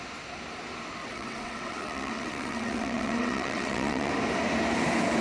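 Taipei Metro C301 train with refitted propulsion equipment pulling into the station, its running noise growing steadily louder as it nears. A steady low hum joins about halfway through.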